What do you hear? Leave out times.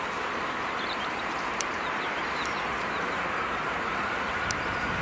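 Airbus A321 jet engines running as the airliner taxis and turns onto the runway.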